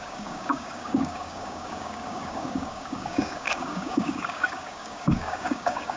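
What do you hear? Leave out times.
Water rushing and gurgling against a kayak's hull as it moves down a riffly stream.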